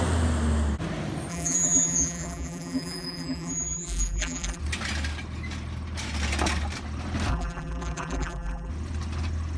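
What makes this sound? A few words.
garbage truck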